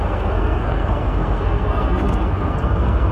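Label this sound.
vehicle noise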